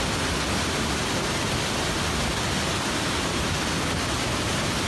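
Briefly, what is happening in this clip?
Muddy flash flood carrying branches and debris, rushing loudly and steadily down a canyon channel.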